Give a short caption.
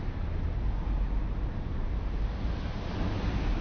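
City street noise in drizzling rain: a steady low traffic rumble, with the hiss of vehicle tyres on the wet road swelling several times as cars pass.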